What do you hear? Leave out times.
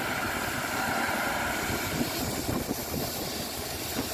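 Airbus H135 air ambulance helicopter on the ground with its turbines running.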